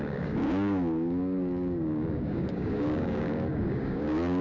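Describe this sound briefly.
Motocross dirt bike engine heard loud and close from on board, revving hard and falling back over and over as the rider works the throttle and gears through the track's straights and turns.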